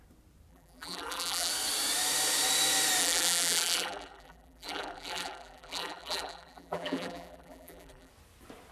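Cordless drill driving screws through the pump brackets into the wooden barrel wall. It runs once for about three seconds, starting about half a second in, then gives several short bursts.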